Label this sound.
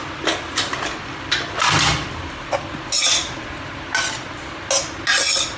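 kitchen utensils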